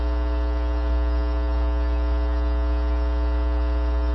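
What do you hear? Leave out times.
Steady electrical mains hum, a low buzz with a stack of higher steady tones above it, on an otherwise empty audio feed.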